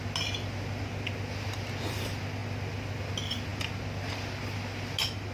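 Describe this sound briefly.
Metal spoon clinking against a ceramic soup bowl and rice plate while eating, a few sharp separate clinks.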